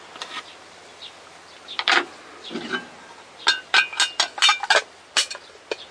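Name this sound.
cookware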